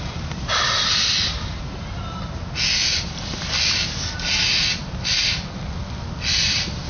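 Scrub jay giving a series of harsh, rasping calls, about seven in irregular succession, the first, about half a second in, longer and louder than the rest.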